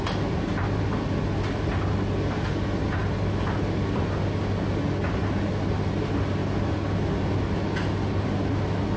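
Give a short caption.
Indesit IDC8T3 condenser tumble dryer running on its high-heat cycle: a constant low hum with occasional faint clicks.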